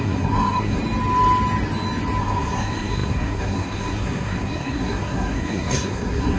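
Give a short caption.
Steady hum and rumble of automated battery circuit-board soldering machinery on a factory floor.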